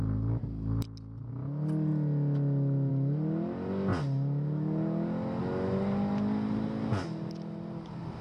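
Heard from inside the cabin: a VW/Audi turbocharged 2.0-litre four-cylinder with an IPE aftermarket exhaust, accelerating through the gears. The engine note climbs, then drops at upshifts about half a second in, about three and a half seconds in and about six and a half seconds in, with a sharp crack from the exhaust at each shift.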